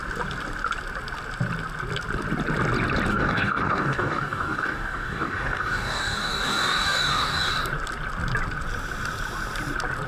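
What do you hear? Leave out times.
Scuba diver breathing through a regulator underwater.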